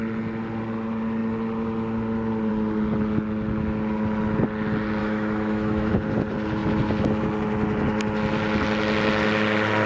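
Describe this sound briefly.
Yamaha Genesis RX1 four-cylinder, four-stroke snowmobile engine, converted for aircraft use, running steadily at flight power and driving the pusher propeller of an Air Command gyroplane in flight, a steady drone.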